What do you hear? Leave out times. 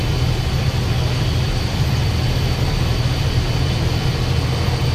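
Bus travelling on the road: a steady, loud low rumble of engine and road noise.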